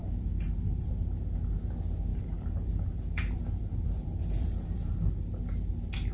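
A person chewing food close to the microphone, with a few sharp wet clicks and smacks from the mouth, over a steady low hum.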